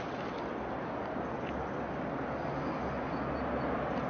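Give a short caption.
Steady rush of flowing river water mixed with a low wind rumble on the microphone, with no distinct splashes or calls standing out.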